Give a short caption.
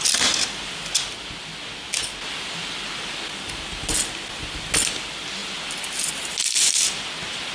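Workbench handling noise: scattered clicks and clinks as a plastic tub holding a bagged roll of nickel strip is handled and a battery spot welder's electrode holder is adjusted.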